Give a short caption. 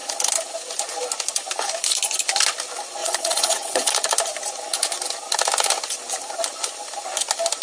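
Kitchen knife dicing tomatoes, onion and garlic on a cutting board: a faint, irregular run of light taps and clicks.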